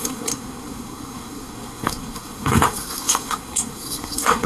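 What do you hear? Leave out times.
Small desk vise being tightened around a thin photo-etched metal jig.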